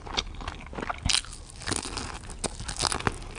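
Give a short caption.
Close-miked eating: biting into and crunchily chewing pizza and other food.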